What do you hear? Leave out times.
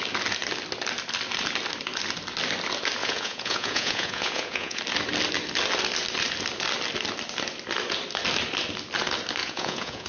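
Shiny plastic wrapper of a Magnum ice cream bar crinkling and crackling as it is torn open by hand and peeled back from the bar.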